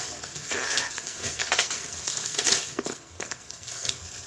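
Plastic bubble wrap crinkling and rustling in irregular bursts as it is handled and pulled open around a package, with a sharp click near the end.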